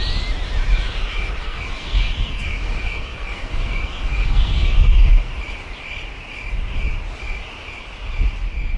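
Outdoor marsh ambience: a high chirp repeated evenly about three times a second, over a low wind rumble that swells loudest about four and a half seconds in.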